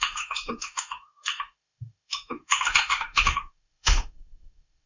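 Typing on a computer keyboard: a quick, irregular run of keystrokes that stops about four seconds in.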